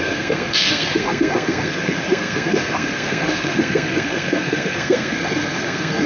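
Aeration bubbling in a fish tank: air bubbles rising and breaking at the surface in a continuous, irregular patter of small plinks and pops, over a faint steady whine.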